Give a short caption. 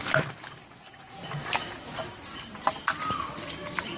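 Hands working at the mouth of a plastic water jug among leaves and twigs: a handful of sharp clicks and knocks.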